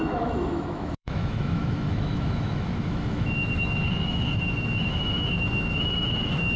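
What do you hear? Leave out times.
Fuzhou Metro Line 4 Type B metro train heard from inside the car: a steady low rumble of the running train.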